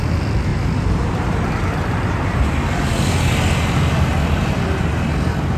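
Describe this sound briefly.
Rush-hour city road traffic: a steady low engine rumble.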